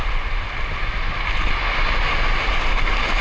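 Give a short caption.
Shallow ocean surf swirling around a camera at the waterline, with a steady low rumble of water and wind on the microphone.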